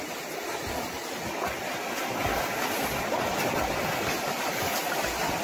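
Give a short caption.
Water splashing as people jump into a river and swim.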